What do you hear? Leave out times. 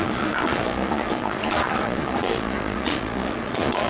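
Hard plastic toy trucks and a toy loader knocking and clattering as a small child handles them, in a few separate knocks and short rattles, over a steady low hum.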